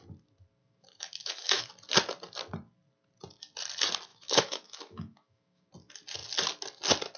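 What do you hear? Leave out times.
Foil trading-card packs of 2019-20 Panini Hoops basketball crinkling and crackling as they are handled one after another.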